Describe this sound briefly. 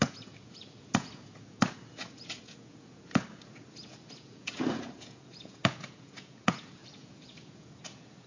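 Basketball bouncing on an outdoor asphalt court.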